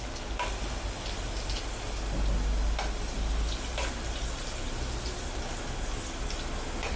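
Okra strips in a gram-flour and rice-flour batter deep-frying in oil in a stainless steel kadai: a steady sizzle, with a few sharp clicks as a metal utensil stirs the pieces apart.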